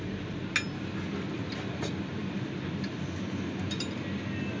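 Cutlery clinking against plates, one sharp ringing clink about a second in and a few lighter clicks after it, over a steady background hum.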